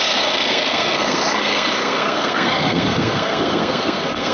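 Reciprocating saw running as it cuts into a steel frame beam, with a sharp knock a little over halfway through and rougher, louder cutting after it.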